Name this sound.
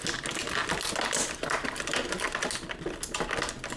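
plastic packaging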